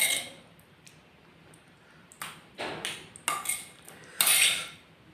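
A metal spoon scraping chili sambal terasi against the inside of a stone mortar (cobek). There are about five short scrapes: one near the start, then four close together from about two and a half seconds in.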